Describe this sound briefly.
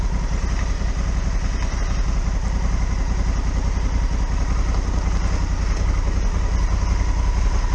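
Honda Africa Twin's parallel-twin engine running steadily at low revs, with no revving, as the bike rolls slowly over a loose, stony track.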